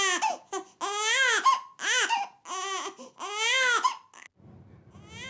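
Newborn baby crying in a run of short wails, each rising and falling in pitch. After a brief pause there is one fainter cry near the end.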